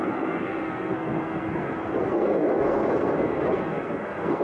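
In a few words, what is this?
jet engine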